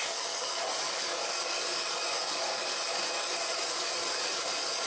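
KitchenAid tilt-head stand mixer running at a steady speed, its motor whirring as the beater mixes dry flour and salt in the steel bowl.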